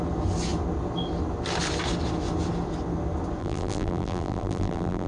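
Light rustling and patter of shredded mozzarella being sprinkled by hand onto the chicken, in short bursts about half a second and just under two seconds in, over a low steady hum.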